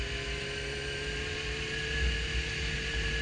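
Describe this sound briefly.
Suzuki GSX-R750's inline-four engine running at a steady cruise, its pitch drifting slowly up and down, with wind buffeting the helmet-mounted microphone.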